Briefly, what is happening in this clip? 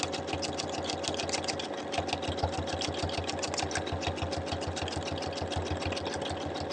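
Domestic sewing machine free-motion quilting, its needle stitching in a fast, even run of ticks.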